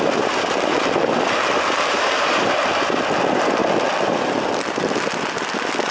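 Boeing 737's jet engines at takeoff power on a wet runway: a steady rushing roar, with wind buffeting the microphone. The roar eases off slightly over the last couple of seconds.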